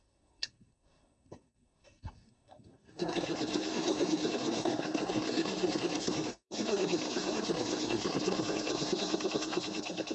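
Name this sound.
sewing machine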